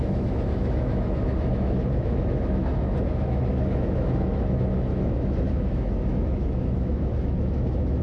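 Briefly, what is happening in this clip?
A train rolling steadily across an iron truss bridge: its engine makes a continuous low drone, mixed with the rumble of the wheels on the track.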